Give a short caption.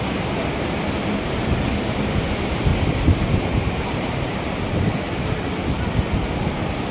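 Ocean surf breaking and washing onto a beach in a steady roar, with wind gusting on the microphone.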